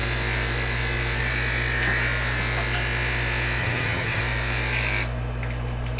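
Corded electric pet clipper running steadily as it shaves through a dog's matted fur. Its high buzz stops about five seconds in, and a few light clicks follow.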